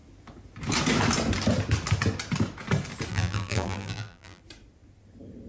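Small pets' claws clicking and scrabbling on a wooden floor, a rapid, dense run of clicks and scuffles lasting about three seconds.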